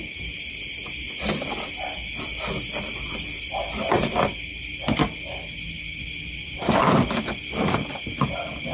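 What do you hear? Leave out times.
Soldering tools and plastic mouse parts being handled on a wooden workbench: scattered light clicks and knocks.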